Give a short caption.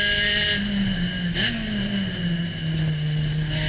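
Spec Racer Ford's four-cylinder engine at racing speed, heard from the open cockpit. It pulls steadily up through the revs.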